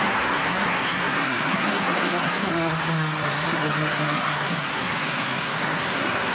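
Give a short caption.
Steady city road traffic.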